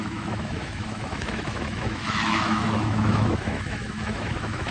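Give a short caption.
A large military transport helicopter running close by, its turbine whine and rotor beat steady.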